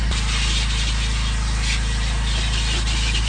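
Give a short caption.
Shop vacuum hose sucking air as the nozzle is worked over a truck's floor carpet.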